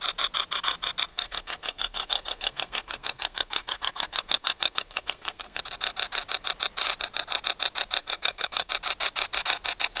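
Spirit box app on a smartphone sweeping through the phone's speaker: rapid, evenly chopped bursts of static, about six a second.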